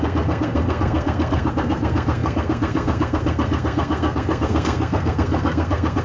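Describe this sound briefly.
Air compressor of a 1923–24 Perley A. Thomas 900-series streetcar clunking rapidly and steadily as it pumps air for the brakes and doors.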